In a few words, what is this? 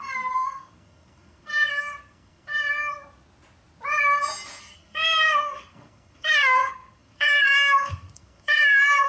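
cat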